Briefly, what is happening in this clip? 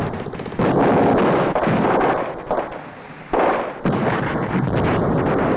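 Battle noise of infantry combat: dense rifle and machine-gun fire mixed with explosions, almost without pause.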